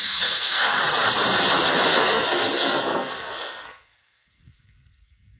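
Hobby high-power rocket motor firing at liftoff: a loud hissing roar that starts suddenly and burns for about four seconds, its tone sweeping as the rocket climbs, then easing and fading out.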